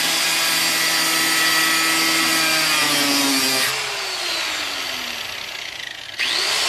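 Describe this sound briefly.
Handheld cutoff tool cutting through the rusted sheet metal of a pickup's rocker panel: a steady whine with a grinding hiss.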